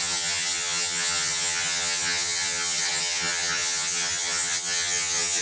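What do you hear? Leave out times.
Beef mince, sliced onions and ginger-garlic paste sizzling in hot oil in a pot, a steady hiss with a low steady hum beneath it.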